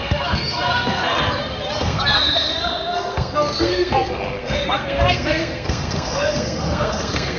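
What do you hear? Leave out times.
A basketball being dribbled and bounced on a hardwood gym floor during a game, mixed with the voices of players and spectators calling out, with the echo of a large gym.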